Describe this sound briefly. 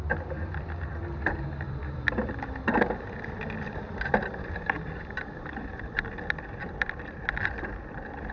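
A bicycle being ridden, picked up by a handlebar-mounted action camera with no protective housing: a steady rattle and rumble of the bike over the paving.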